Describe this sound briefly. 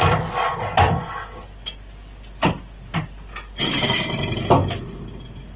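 Kitchen things being handled: scattered knocks and clatters.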